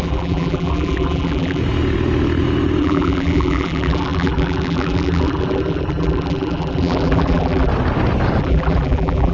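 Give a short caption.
Royal Enfield Himalayan's single-cylinder engine running steadily under way on a gravel road, heard from the bike.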